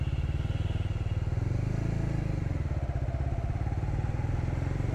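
Honda CBR150R's single-cylinder engine running at low revs as the bike rides slowly, a steady, rapid, even pulsing.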